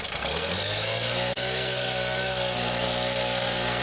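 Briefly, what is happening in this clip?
Gas leaf blower idling.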